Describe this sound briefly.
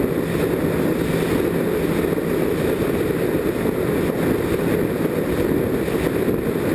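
Twin-motor RC model airplane's motors and propellers running steadily, heard from a camera mounted on the plane, buried in a dense rushing rumble of airflow and vibration.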